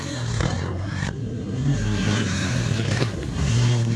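ATV engines revving hard, the revs rising and falling repeatedly as the machines drive through mud, with an abrupt change a little over a second in.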